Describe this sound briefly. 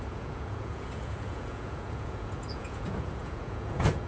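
Intercity coach bus idling at a stop, heard from inside the cabin as a steady low rumble with faint rattles.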